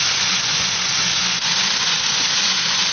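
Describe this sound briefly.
Chicken drumsticks sizzling loudly in a frying pan.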